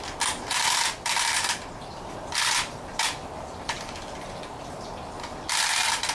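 Small plastic wind-up toy's clockwork mechanism, whirring in short bursts: two close together about a second in, two more around the middle, and one near the end.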